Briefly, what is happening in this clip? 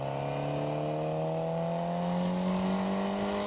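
Suzuki GSX-R sport bike's inline-four engine pulling in third gear. Its note rises and falls as the throttle opens and closes through the bends.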